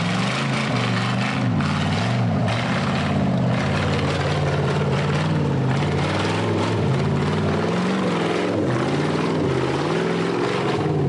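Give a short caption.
Rock buggy's engine revving hard and dropping back again and again.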